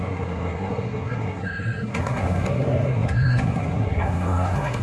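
Radio-controlled model Volvo articulated dump truck backing up: short reversing beeps a second or two apart over a steady low motor rumble.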